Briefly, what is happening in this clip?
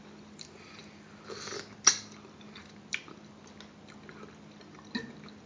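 Chewing and biting of a mouthful of ramen noodles and mussels, with scattered light clicks from a metal fork and mussel shells against the bowl.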